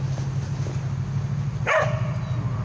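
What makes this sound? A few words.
dog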